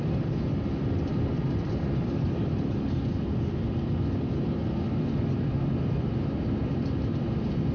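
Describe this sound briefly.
Airbus A320 cabin noise during the climb after takeoff: the engines and the rush of air outside make a loud, steady drone with several low hums in it.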